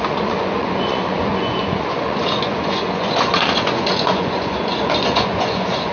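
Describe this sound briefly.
Steady background noise.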